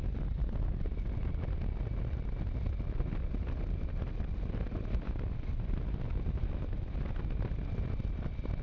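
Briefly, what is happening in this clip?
Motorcycle on the move, its engine running steadily under heavy wind rush on the microphone.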